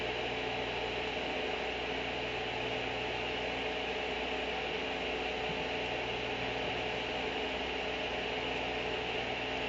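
Steady electrical hum with a faint hiss underneath, unchanging throughout, with no other sound.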